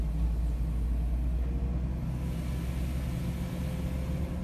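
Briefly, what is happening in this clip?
MAZ-105 articulated city bus under way, heard from inside the passenger cabin: engine and drivetrain drone with road noise.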